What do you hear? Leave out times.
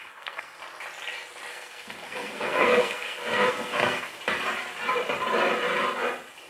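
Ginger-garlic and green-chilli paste dropped into hot oil in a wok.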